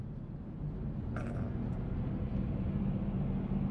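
Steady low engine hum of traffic heard from inside a car's cabin, growing gradually louder as a box truck's cab draws alongside the driver's window.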